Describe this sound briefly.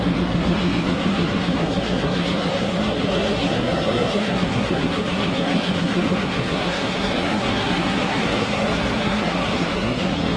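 Ex-Santa Fe GP7 diesel-electric locomotive running close by with a steady drone as the train rolls slowly.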